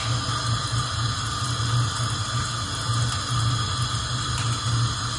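Eggs frying in oil in a non-stick pan: a faint, steady sizzle, with a low steady hum underneath.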